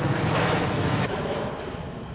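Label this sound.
aircraft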